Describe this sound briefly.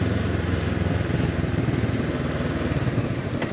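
Honda CB500X motorcycle's parallel-twin engine running steadily while riding along, with road and wind noise.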